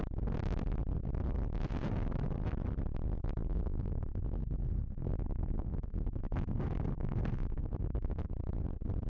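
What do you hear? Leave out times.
Loud, constant wind rush and rumble on the microphone of a bicycle-mounted camera while riding along a rough lane.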